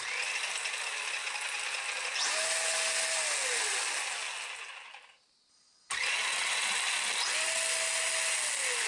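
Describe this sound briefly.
Brushless electric motor and gear drivetrain of a Tamiya RC buggy running with its wheels spinning free off the ground, revved up and down in repeated throttle pulls.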